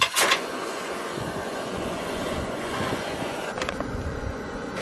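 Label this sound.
camp stove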